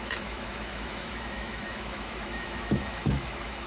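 Gloved hands working a resin print off a flexible steel build plate: one sharp click early on, then two dull thumps close together near the end.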